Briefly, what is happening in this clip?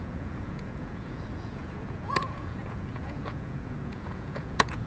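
Softball fielding practice: a few sharp knocks of the ball against bat and glove.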